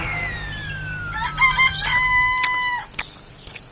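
A whistling tone glides steadily down in pitch over the first two seconds, like a diving plane, over a low rumble. Then a rooster crows: a few short notes and a long held last note that stops about three seconds in.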